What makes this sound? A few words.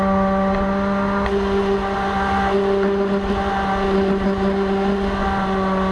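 RC plane motor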